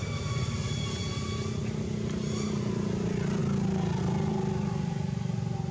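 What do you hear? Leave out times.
Steady rumble of motor traffic running nearby.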